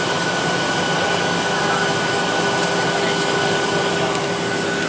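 Steady in-flight cabin noise of a Boeing 737-900ER heard at a window seat beside the wing: the constant rush of air and the drone of its CFM56-7B turbofan engines, with a thin steady whine and a lower hum held over it.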